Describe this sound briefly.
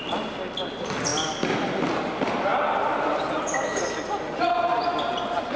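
Basketball being played in a sports hall.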